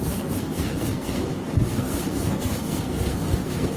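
Palms rolling a rope of buttery yeast dough back and forth on a countertop, a soft repeated rubbing. There is one soft thump a little under two seconds in.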